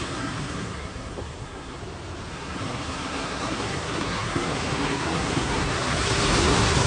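Shallow river water rushing over stony riffles, a steady rush that grows louder toward the end.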